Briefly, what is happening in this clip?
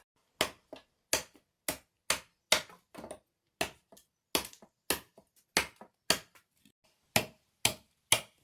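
Repeated chopping.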